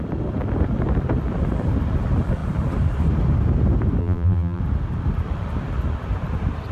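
Wind buffeting the microphone at a car's side window, over the low rumble of the car driving on the road.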